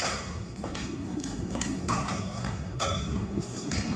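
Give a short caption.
Metal spoons clinking and scraping against ceramic plates and bowls: a string of sharp, uneven clinks.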